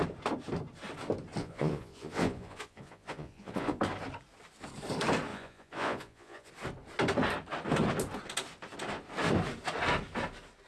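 A wooden camper panel being slid and worked into place inside a pickup bed: irregular scraping of wood on wood, with several louder knocks as it bumps against the framing.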